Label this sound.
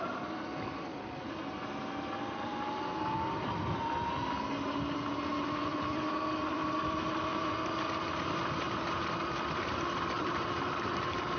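electric dirt bike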